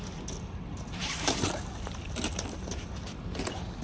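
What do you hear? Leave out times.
Steady wind rumble on the microphone, with a few irregular crunching knocks.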